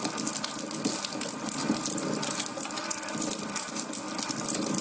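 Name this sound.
shredder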